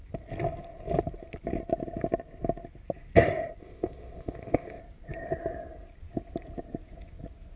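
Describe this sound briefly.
Water sloshing and bumping around an underwater camera, with irregular knocks and clicks.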